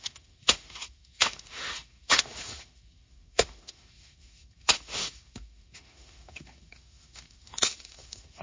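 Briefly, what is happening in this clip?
A hand tool striking and digging into wet mangrove mud and roots to open a mud crab's burrow.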